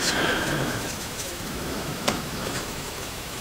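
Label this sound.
trading cards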